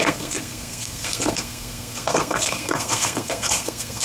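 A string of small, irregular clicks and rustles from hands moving about at the fly-tying vise, bunched most thickly in the middle.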